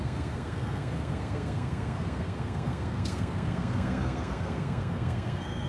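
Steady low rumble of street traffic, with a single short sharp click about three seconds in.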